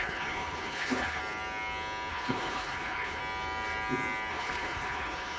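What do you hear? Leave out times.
Electric pet hair clippers running with a steady buzz, shaving a Welsh Corgi's coat down short.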